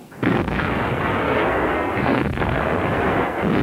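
Field artillery firing: a sudden loud blast about half a second in, then a dense, continuous din of gunfire with a few brief dips.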